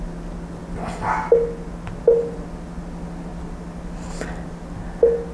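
Three soft, short taps on an iPad touchscreen, spaced irregularly and each with a brief ring, as the app's row counter is stepped forward, over a faint steady room hum.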